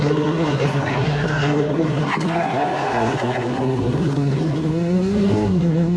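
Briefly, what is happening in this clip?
Alpine A110 rally car's engine under hard driving, its pitch falling as it brakes into a corner and climbing again as it accelerates out.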